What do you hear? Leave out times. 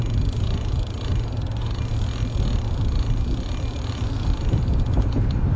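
Wind buffeting the microphone in a steady low rumble.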